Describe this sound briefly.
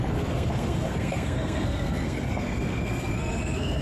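Steady city street traffic noise.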